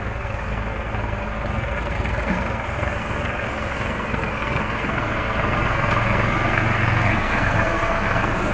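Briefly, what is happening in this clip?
Diesel engines of a JCB 3DX backhoe loader and a New Holland 4710 tractor running steadily during loading.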